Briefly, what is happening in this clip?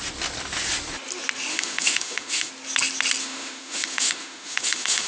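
Fittings and hoses being handled on a car's power steering return line: a quick, irregular run of sharp clicks.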